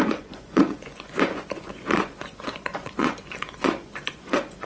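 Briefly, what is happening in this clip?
Close-miked chewing and crunching of Ural clay paste.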